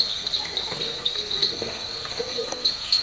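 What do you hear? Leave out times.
Crickets chirping steadily in a high, pulsing trill.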